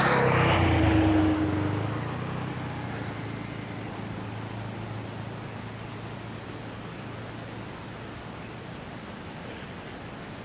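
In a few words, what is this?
vehicle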